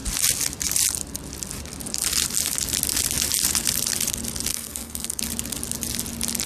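Baked puff pastry crackling and crunching as it is torn apart by hand, its flaky layers breaking: two sharp crackles about half a second and half a second in, then a run of finer crackles.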